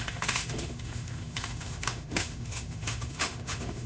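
A stack of baseball cards and its wrapping being handled on a tabletop: a run of irregular quick clicks and light rustling.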